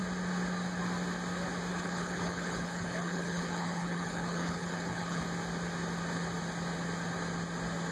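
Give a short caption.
Airliner jet engines at low taxi power, heard inside the passenger cabin as the plane taxis.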